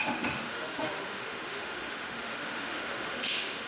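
Radial drilling machine running at a gearbox housing, a steady mechanical hum with a high whine in it. Several metal clanks come in the first second, and one sharp metallic clink comes near the end.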